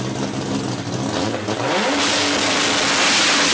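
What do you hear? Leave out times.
Car engine running steadily.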